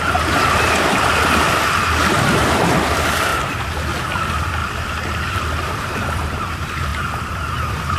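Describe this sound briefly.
Ocean waves washing in.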